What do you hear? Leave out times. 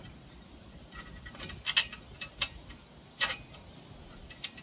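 Ratchet wrench clicking in short, irregular runs with scattered single clicks and knocks, as a stubborn bolt on a side-by-side's front bumper is worked in and snugged down.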